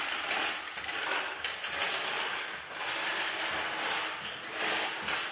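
Large plastic Thomas the Tank Engine toy pushed along a tiled floor: its plastic wheels rolling with a steady rough rattle that swells and eases as it is pushed.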